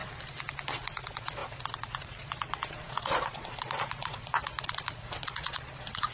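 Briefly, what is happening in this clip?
Termites (white ants) tapping their heads against the timber they are eating, a communication signal, heard as short bursts of rapid clicking repeated throughout, over a steady low hum.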